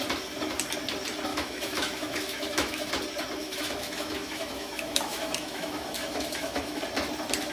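Honey extractor spinning two frames of comb: a steady whirring hum with scattered ticks and clicks.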